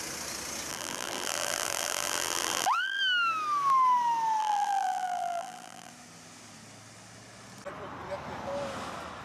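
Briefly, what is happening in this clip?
Road and engine noise.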